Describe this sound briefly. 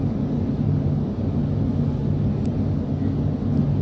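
Steady low hum and rumble of an electric train under way, heard from inside its driver's cab.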